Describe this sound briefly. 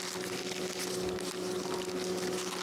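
Thin Bible pages being leafed through and rustling, a dense run of small crackles and crinkles, over a steady electrical hum.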